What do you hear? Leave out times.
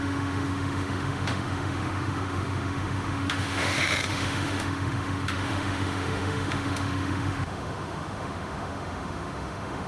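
Vacuum forming machine running: a steady motor hum and rush with a few sharp clicks along the way.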